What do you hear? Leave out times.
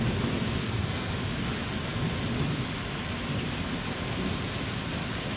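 Steady rain falling, under a constant low rumble of thunder that swells and fades a couple of times.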